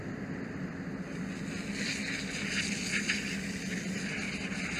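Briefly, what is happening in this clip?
Steady engine drone, typical of a fire apparatus pump running to supply the hose line.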